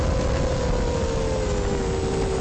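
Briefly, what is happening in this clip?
Micro quadcopter's motors whining over a heavy steady hiss.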